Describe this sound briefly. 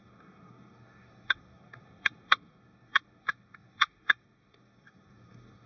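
Wild turkey calling.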